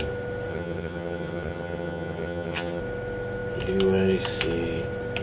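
Computer keyboard being typed on, a few scattered key clicks over a steady electrical hum.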